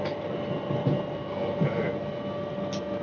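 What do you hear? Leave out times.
Class 387 electric multiple unit running, heard from inside the carriage: the traction motors whine in several tones that climb slowly in pitch as the train gathers speed, over a steady rumble of wheels on the rails with a few light clicks.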